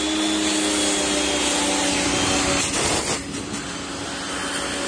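Electric pressure washer running under load: the pump motor hums steadily as the trigger is held, under the loud hiss of the high-pressure water jet from the nozzle. The motor hum comes in right at the start and rises slightly before settling, and the spray hiss dips briefly about three seconds in.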